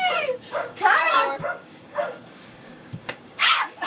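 Young girls' short, high-pitched yelps and whiny squeals, four in a row with quiet gaps between, the pitch bending and falling within each cry.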